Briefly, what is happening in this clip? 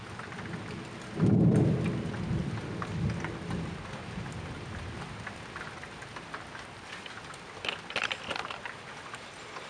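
Thunderstorm: a steady hiss of rain, with runs of sharp ticks of close drops.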